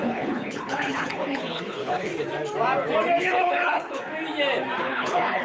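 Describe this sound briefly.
Several people talking over one another: indistinct chatter of voices with no clear words.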